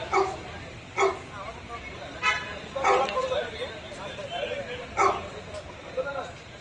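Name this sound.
shouting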